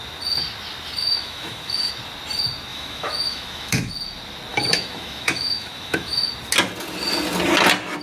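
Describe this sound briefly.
A flare nut wrench clicking and scraping on the metal brake line nuts at a 2004 Ford F-150's master cylinder as they are loosened. There are several sharp clicks.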